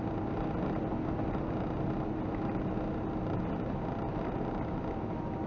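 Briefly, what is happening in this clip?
Steady engine and road noise inside a semi-truck's cab at highway speed, with a steady hum running under it.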